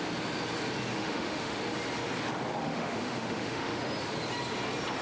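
Steady din of sawmill machinery running, with faint high steady whines over it.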